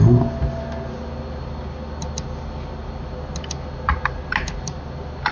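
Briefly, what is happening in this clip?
Computer keyboard and mouse clicks.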